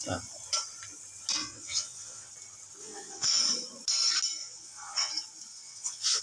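Metal ladle and fork clinking and scraping against a metal wok and a plate in a string of short, separate clicks and scrapes.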